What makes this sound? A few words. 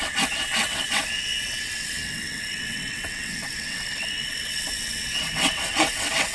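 wood scraping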